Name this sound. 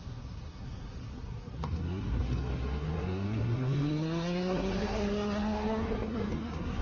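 scooter engine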